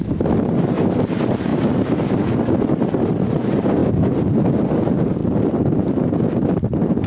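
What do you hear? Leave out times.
Wind buffeting the camcorder's microphone: a loud, steady low rumble.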